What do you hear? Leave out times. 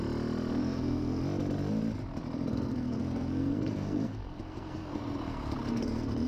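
Dirt bike engine being ridden over rough trail, its pitch rising and falling with the throttle through the first two-thirds.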